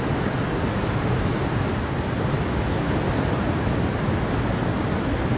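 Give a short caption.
Flowing water rushing steadily, an even, unbroken noise with a deep, full body.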